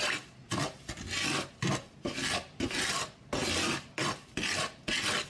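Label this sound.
spatula stirring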